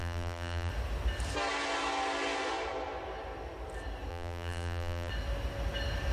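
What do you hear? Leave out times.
Norfolk Southern coal train led by an SD70ACe and a C44-9W diesel locomotive.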